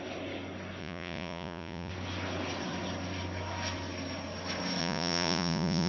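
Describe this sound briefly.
Hawker Siddeley Andover C1's twin Rolls-Royce Dart turboprop engines flying past overhead.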